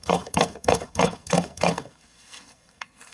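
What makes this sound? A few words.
pull starter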